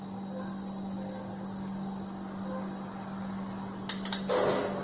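Steady low electrical hum under faint room noise, with a couple of faint clicks about four seconds in, then a brief, louder burst of rustling noise near the end.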